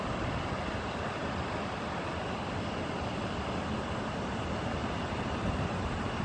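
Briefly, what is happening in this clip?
Steady outdoor background noise: a constant, even rushing hum with no distinct events, the kind of roar that distant road traffic makes.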